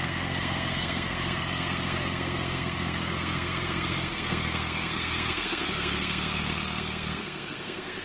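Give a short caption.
John Deere 1020's three-cylinder diesel engine running steadily as the tractor drives.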